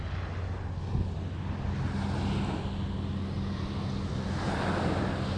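Wind buffeting the microphone, with small waves washing onto a sandy beach that swell twice, and a steady low hum underneath.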